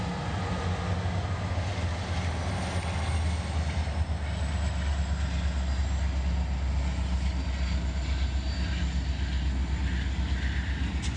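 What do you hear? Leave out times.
Diesel freight locomotives passing close by: a deep, steady engine drone with a faint high whine slowly falling in pitch.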